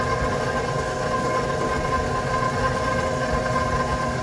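Stand mixer motor running steadily at low speed with a steady whine, its flat beater turning through thick choux paste as eggs are beaten in.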